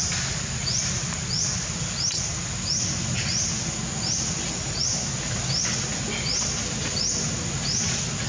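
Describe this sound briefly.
Outdoor insect ambience.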